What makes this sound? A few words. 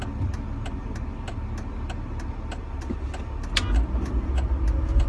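car engine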